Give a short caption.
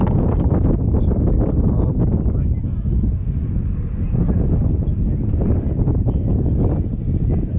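Wind buffeting the camera microphone.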